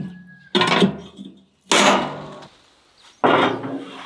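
Three sharp knocks, each dying away quickly, as a stainless steel grill grate is set down onto a charcoal grill.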